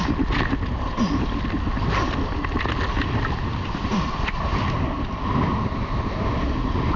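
Strong wind buffeting the microphone of a surfboard-mounted camera, with water rushing and splashing against a foam surfboard in choppy, windblown surf; scattered short splashes stand out.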